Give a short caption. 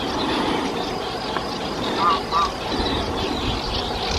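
Birds calling in the open.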